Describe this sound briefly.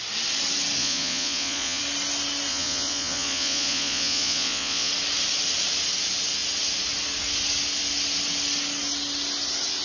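Pressure washer with a foam cannon running steadily, spraying soapy water onto a truck's sheet metal: a loud, even hiss of spray over a steady motor hum.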